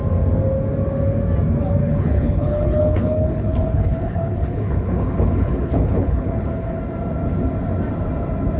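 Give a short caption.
Light rail tram heard from inside the car: a steady rumble from the running gear, with an electric motor whine that dips slightly.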